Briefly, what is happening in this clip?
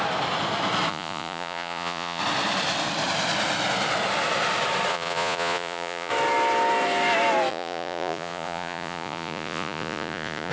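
A passing train.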